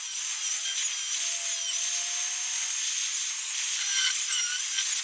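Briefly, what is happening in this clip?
Power grinder with an abrasive wheel grinding out a weld on sheet-steel body panel, a steady gritty hiss with a thin whine that wavers in pitch as the wheel bites. The weld being removed had not fused to the base metal.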